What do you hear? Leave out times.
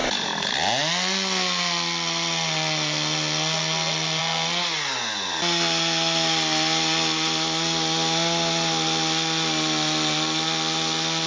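Chainsaw running at high revs while cutting up branches.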